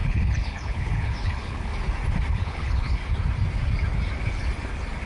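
Outdoor ambience: faint, scattered bird chirps over a low, uneven rumble of wind on the microphone.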